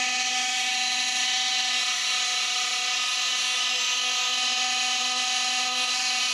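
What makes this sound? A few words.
electric motor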